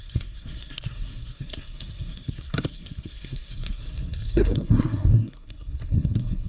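Underwater sound picked up by a diver's camera: a steady low churn of water with a faint crackling haze above it, swelling into a louder rush of water about four and a half seconds in.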